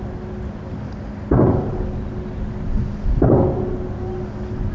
pounding from Portland
recorded from across the harbour